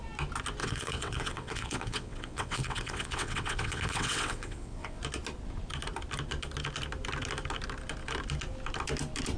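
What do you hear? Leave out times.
Typing on a HyperX Alloy Origins 60 mechanical keyboard with HyperX Red linear switches and double-shot PBT keycaps: a continuous run of quick key clacks as the keys bottom out.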